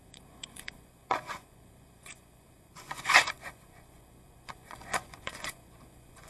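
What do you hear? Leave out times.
An animal's fur and body brushing and scraping against a trail camera at close range: a string of short scrapes and rustles.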